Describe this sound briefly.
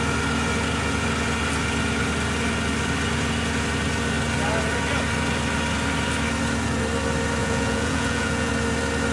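Engine of a geothermal borehole drilling rig running steadily while it drills.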